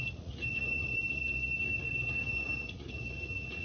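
Aneng 613 multimeter's continuity beeper sounding a steady high-pitched tone as the test leads are shorted: a short blip, then a long tone of about two seconds, a brief break, and the tone again near the end. It is not very loud, about 63 dB on a sound meter beside it.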